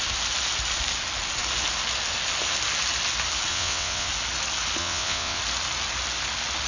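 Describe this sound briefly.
Beef ribs, tomatoes and their juices sizzling in a metal baking tray over a charcoal grill: a steady frying hiss in the final stage of cooking.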